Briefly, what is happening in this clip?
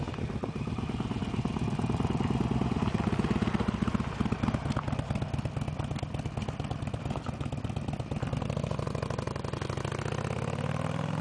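Motorcycle engines running as a Honda cruiser rides past close by and a Harley-Davidson V-twin pulls away down the road.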